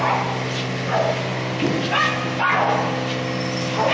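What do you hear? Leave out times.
Dogs in shelter kennels barking and yipping, with short, irregular barks throughout, over a steady low hum.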